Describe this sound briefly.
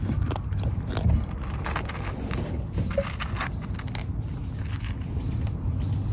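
Cats crunching dry food in short clicks.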